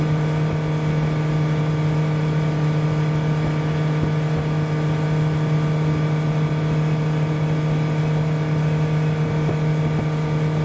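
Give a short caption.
Motorboat engine running steadily under way: one constant low hum that holds the same pitch throughout.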